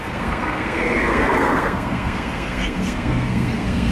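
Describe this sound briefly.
Street traffic noise.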